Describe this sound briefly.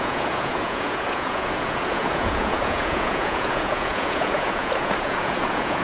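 Shallow sea water rippling and washing over pebbles close to the microphone: a steady, even rush of water.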